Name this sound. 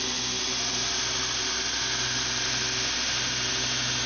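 belt grinder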